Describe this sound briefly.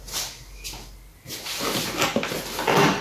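Cardboard shipping box being opened by hand: flaps and lid scraping and rustling.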